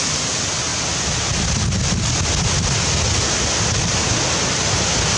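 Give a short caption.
Wind buffeting the microphone: a steady rushing noise with a gusty low rumble.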